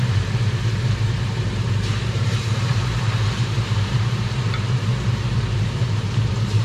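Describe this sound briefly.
Salmon fillets frying in melted butter in a steel pan: a steady sizzle, over a steady low hum.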